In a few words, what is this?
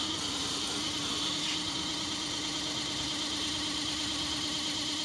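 water pump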